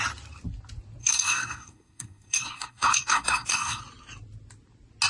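Metal spoon clinking and scraping against a small bowl while scooping out ginger-garlic paste: a single tap a little over a second in, then a quick run of sharp taps between about two and a half and four seconds in.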